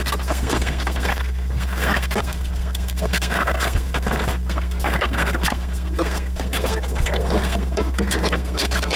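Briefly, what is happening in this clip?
Light handling noises: wooden paddle blanks and a plywood template being picked up, shifted and set down on a metal machine table, giving scattered small knocks, clicks and scrapes. A steady low electrical hum runs underneath.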